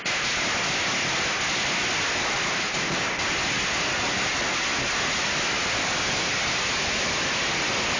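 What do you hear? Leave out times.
A Sunshine Fireworks 1000-wala firecracker string going off.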